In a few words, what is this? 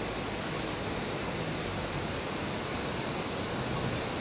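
floodwater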